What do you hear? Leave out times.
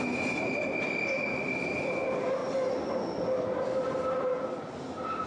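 London Underground 1972 Stock deep-tube train running into the platform, with the rumble of wheels on rail. The wheels squeal in several pitches.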